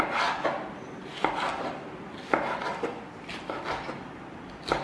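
Chef's knife slicing a red bell pepper into strips on a wooden cutting board: a sharp knock of the blade on the board about once a second, at an uneven pace.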